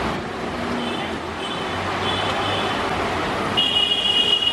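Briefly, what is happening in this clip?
Dense city road traffic: engines running and tyres on the road, with many short horn honks from the surrounding vehicles.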